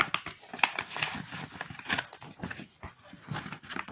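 Glossy paper catalogue pages rustling and crinkling as they are unfolded and turned by hand, in short irregular strokes.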